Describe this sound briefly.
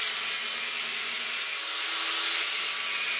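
A handheld power tool abrading a workpiece.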